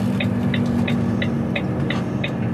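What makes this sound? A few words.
turn signal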